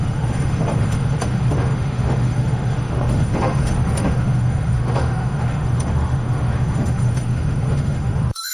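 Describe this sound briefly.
Running noise of a limited express train heard from inside the passenger car: a steady low rumble with a stream of wheel clicks over the rails.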